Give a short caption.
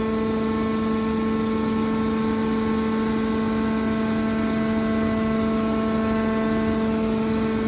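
Hydraulic power unit of a scrap metal baler running under load while the press lid closes.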